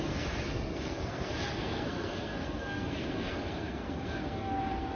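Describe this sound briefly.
Airbus A220's Pratt & Whitney PW1500G geared turbofans running during its takeoff roll.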